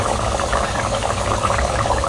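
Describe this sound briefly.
Sweet potato slices deep-frying in hot oil in a wok.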